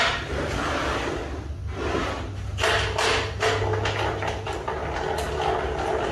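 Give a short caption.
Knocks and sliding scrapes of a stop block being positioned along a table-saw crosscut sled's fence.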